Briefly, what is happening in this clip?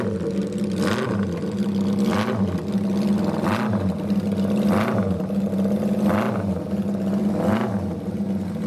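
Honda CB550 inline-four engine of a race-replica motorcycle running.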